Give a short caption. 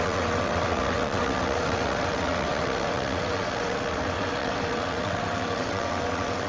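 Speno RR16-M14 rail grinding train running with a steady mechanical hum and drone.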